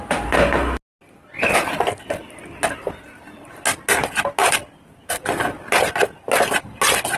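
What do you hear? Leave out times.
Mango pieces being tipped off a plate into a stainless steel mixer-grinder jar: an irregular run of knocks and clatters as the chunks hit the steel and each other.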